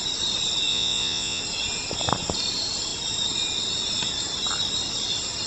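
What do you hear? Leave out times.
Tropical night-time insect chorus: many crickets and other insects calling together in a dense, steady, high-pitched trill at several layered pitches.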